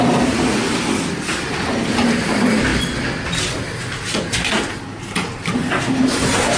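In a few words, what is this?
elevator door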